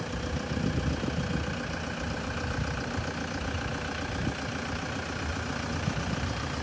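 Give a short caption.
Toyota Hilux 3.0 D-4D four-cylinder turbodiesel engine idling steadily.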